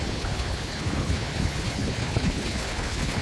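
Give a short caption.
Wind buffeting the microphone: an even hiss with low, gusty rumbles that swell and fade.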